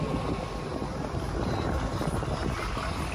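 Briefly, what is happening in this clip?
Slow-moving car traffic: engines and tyres with a steady low rumble, mixed with wind buffeting the microphone.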